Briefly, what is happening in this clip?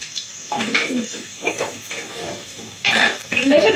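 Steel dishes and utensils clinking and clattering at a kitchen sink.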